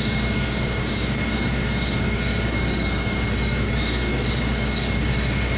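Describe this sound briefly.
Insects chirping in a steady, pulsing rhythm of short high chirps, over the constant hum and hiss of a VHS camcorder's soundtrack.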